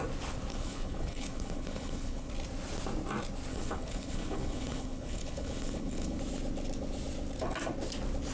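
Scissors cutting through cloth in a run of uneven snips.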